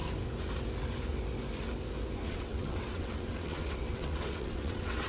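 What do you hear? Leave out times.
A folded towel wiping around the inside of a non-stick frying pan, rubbing against the pan's coated surface, over a steady background hiss.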